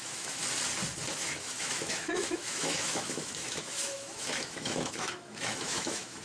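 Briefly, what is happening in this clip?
Plastic bag rustling and crinkling as it is handled and unwrapped, with scattered knocks and clatter of objects being moved.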